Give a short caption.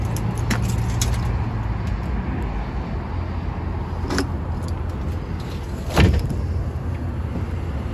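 A 2019 Honda Ridgeline's 3.5-litre V6 idling as a steady low hum.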